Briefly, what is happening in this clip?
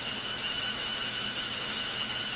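Bandsaw running and cutting through a thick wooden block: a steady whine with a high ringing tone over the sound of the blade in the wood.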